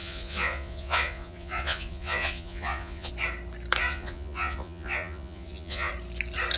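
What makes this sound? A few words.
dog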